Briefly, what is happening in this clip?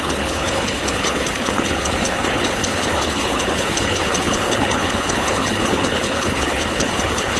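Garden-railway model train running along its track, heard from a camera riding on board: a steady mechanical rumble of wheels on rail and drive, with a steady high whine and faint regular clicks.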